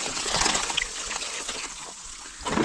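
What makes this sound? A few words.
cement pouring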